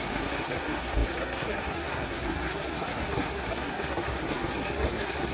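Steady outdoor noise with an uneven low rumble, like wind on the microphone, and two soft low thumps, about a second in and near the end.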